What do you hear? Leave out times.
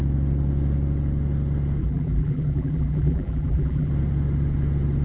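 Large motorcycle's engine running at a steady pitch while riding along a road, with a dense rush of road and wind noise underneath.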